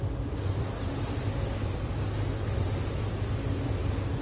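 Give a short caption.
Steady low rumble of a passing cruise ship's engines, with faint steady hum tones and wind noise on the microphone.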